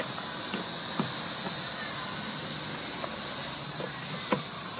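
A chorus of insects making a steady, high-pitched hiss, with a few faint taps near the end.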